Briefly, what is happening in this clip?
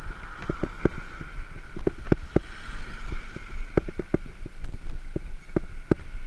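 Mountain bike rolling along a paved road, heard as a steady low wind rumble on the microphone with constant irregular rattling and knocking from the bike over the road surface.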